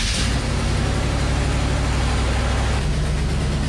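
Jeep CJ engine catching right after being started and running at a steady fast idle, its note shifting slightly about three seconds in.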